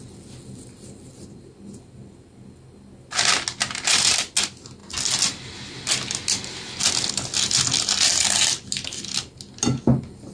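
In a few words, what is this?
baking paper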